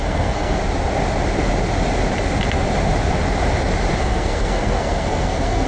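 Wind buffeting the microphone over a steady wash of sea surf against rocks, with one faint click about halfway through.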